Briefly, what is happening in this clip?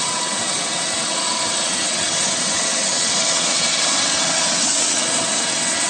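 Norwood LumberMate LM29 portable band sawmill running, its engine driving the band blade through a log with a steady hissing cut.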